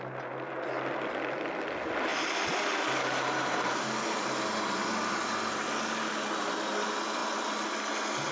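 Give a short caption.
High-speed blender starting up and running at full speed, blending cashews with water and seasonings into a smooth cheese sauce.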